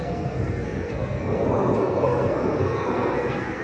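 Paratransit bus engine idling with a steady low hum, while road traffic passing swells louder from about one and a half seconds in.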